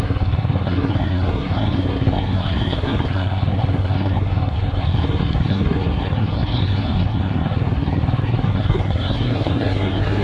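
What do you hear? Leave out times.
Royal Enfield Hunter 350's single-cylinder engine running at a steady cruise, its hum holding an even pitch with no change in revs.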